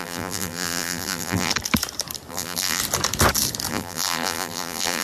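Crinkling and rustling of a foil Pokémon booster pack wrapper and trading cards being handled on a table, in short scattered crackles and clicks.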